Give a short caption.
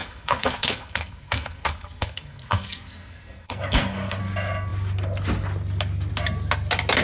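Car tyre rolling over and crushing balloons and plastic toys: a long run of sharp cracks, crunches and pops.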